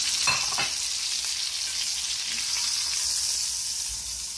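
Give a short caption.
Fat and garlic butter sizzling in a hot cast-iron skillet as a T-bone steak comes off the heat.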